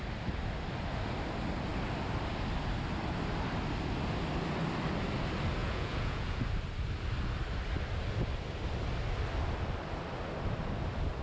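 Ocean surf breaking and washing up a sandy beach, a steady rushing, with wind buffeting the microphone as a fluttering low rumble.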